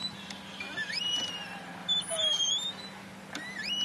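Playground swing squeaking as it moves: three short, high squeaks, about a second and a half apart.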